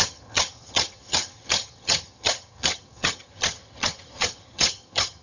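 A metal tool repeatedly striking the broken parts of an iPad mini: a steady run of sharp, loud clacks, close to three a second.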